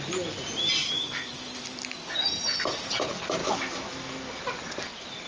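Knife cutting raw chicken on a wooden cutting board, with a few sharp knocks of the blade on the board about three seconds in. Birds chirp in the background.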